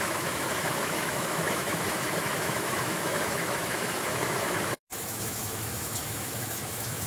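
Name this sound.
running water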